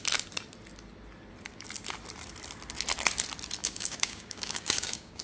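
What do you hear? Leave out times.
Crinkling and rustling of old trading cards being handled and flipped through, with irregular light clicks as cards slide and snap against each other.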